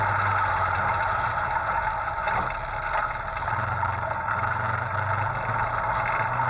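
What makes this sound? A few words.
vehicle engine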